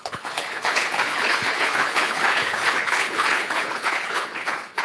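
Audience applauding, building up over the first second and dying away near the end.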